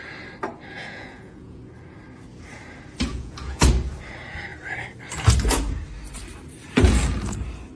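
Heavy bangs on a closed interior panel door: single thumps a little after three seconds and just before four seconds in, a quick cluster of blows about five and a half seconds in, and the loudest bang at about seven seconds, each with a deep boom.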